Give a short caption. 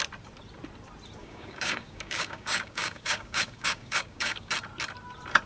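Socket ratchet clicking as a bolt is wound into a motorcycle's rear brake caliper. A few separate strokes.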